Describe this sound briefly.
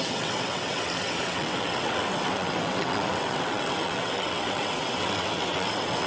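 Steady, loud machinery noise from a pneumatic loudspeaker assembly line, with its conveyor and air-driven dispensing head running: a continuous roar with several steady tones and no separate knocks.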